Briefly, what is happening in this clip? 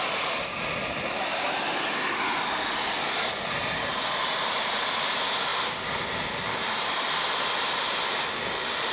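Crude oil escaping as gas under pressure from a leak in a buried oil pipeline: a loud, steady hissing rush.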